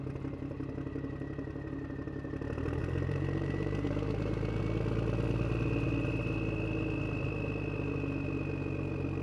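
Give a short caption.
Huina RC wheel loader running and pushing dirt, its motor whine rising and falling in pitch again and again as it speeds up and slows.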